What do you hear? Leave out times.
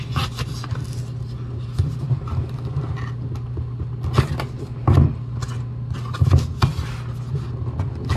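Paper handling: a block of glue-padded paper notepads being pulled and torn apart by hand. It gives scattered short crackles and taps.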